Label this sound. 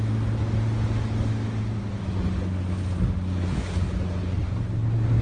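outboard motor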